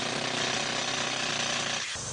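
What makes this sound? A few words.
rock drill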